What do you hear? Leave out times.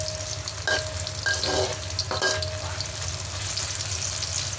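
Shiitake mushrooms sizzling in oil in a wok as they are stir-fried, the steady hiss broken by a spatula striking the wok about fifteen times at irregular intervals, each strike a short ringing clang. The mushrooms are being fried to release their aroma.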